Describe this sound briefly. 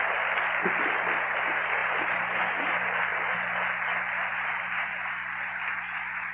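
A lecture audience applauding. It breaks out all at once and holds steady.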